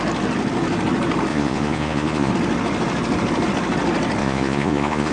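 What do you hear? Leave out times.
Motorboat engine running steadily with a low, even drone, heard from inside the boat's cabin while under way.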